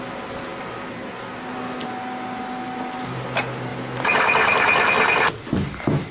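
A steady low hum, then a small electric motor buzzes loudly for about a second, followed by a few short thumps near the end.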